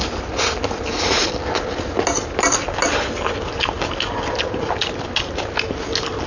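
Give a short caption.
A person eating close to the microphone, biting and chewing food, with many quick, irregular crunchy clicks and crackles.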